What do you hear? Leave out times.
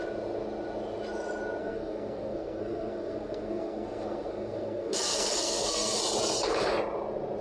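Inside a LiAZ 5292.67 city bus.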